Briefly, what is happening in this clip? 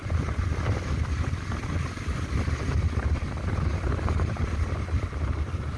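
Wind buffeting the microphone of a moving motorbike, a steady low rumble over the bike's engine and road noise.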